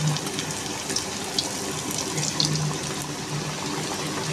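Samosas frying in hot oil: a steady sizzle with scattered sharp crackles.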